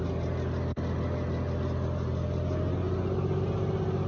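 John Deere 5050D three-cylinder diesel tractor engine, its fuel injection pump modified, running steadily under load while pulling a 20-disc hydraulic harrow through the soil. There is a very brief break in the sound about a second in.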